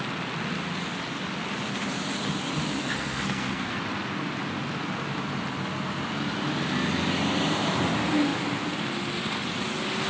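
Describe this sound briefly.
Road traffic on a rain-wet city street: cars and trucks pass one after another, their tyres hissing on the wet road, swelling and fading several times over a low engine hum.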